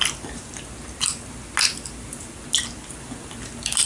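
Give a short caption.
Close-miked chewing of a soft, sticky brown Filipino rice cake (kakanin): a string of sharp wet mouth clicks and smacks at irregular intervals.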